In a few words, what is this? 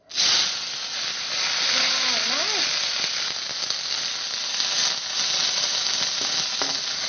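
frying food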